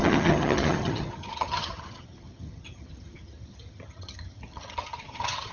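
Front-loading washing machine on a delicates cycle: wet clothes tumbling in the drum with a clattering, clicking noise, which stops about two seconds in as the drum comes to rest. After that there are only faint scattered clicks and one short swish near the end.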